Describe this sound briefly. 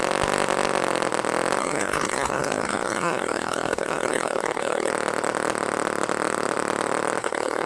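NR-200 miniature water-cooled two-cylinder four-stroke gasoline engine running fast with a high buzzing note, its speed hunting up and down.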